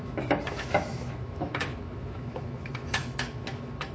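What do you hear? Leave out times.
Irregular light metallic clinks and taps of a steel transmission dipstick tube and a hand tool against the transmission case as the tube is pried and worked into its bore, coming in scattered runs over a faint steady hum.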